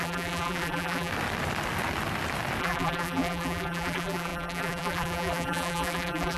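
Steady rain falling on floodwater, a dense even hiss of many small drop impacts.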